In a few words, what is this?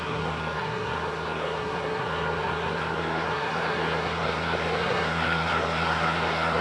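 tram engine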